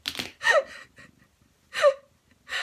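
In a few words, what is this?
cat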